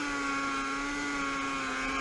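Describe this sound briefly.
A racing quad's engine heard from on board, held at high revs with a steady pitch down the straights.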